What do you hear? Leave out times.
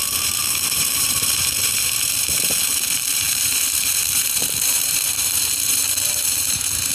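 Stick-welding arc of a 3/32-inch 7014 electrode burning continuously as a bead is run, a steady crackling sizzle with scattered pops. The rod is run on DCEN (electrode negative).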